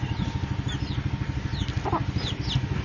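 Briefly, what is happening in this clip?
Chickens clucking.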